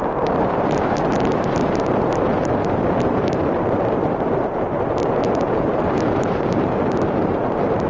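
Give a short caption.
Loud, steady rush of airflow over the microphone of a camera mounted on a hang glider in flight, with rapid flickering buffeting.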